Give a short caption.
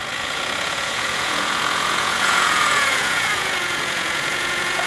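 Steam winch on a 2-inch-scale Shay locomotive, driven by a small PM Research 5BI steam engine, running steadily.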